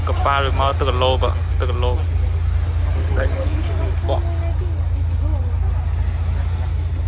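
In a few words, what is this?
boat engine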